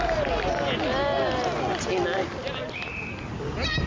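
Indistinct shouts and calls from several voices across an open rugby field, overlapping, with no clear words.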